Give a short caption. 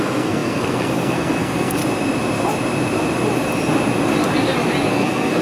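Bombardier R142 New York City subway car heard from inside while running along the track.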